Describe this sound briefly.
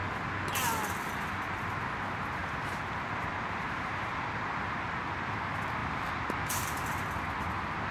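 A baseball bat striking pitched balls in a batting cage.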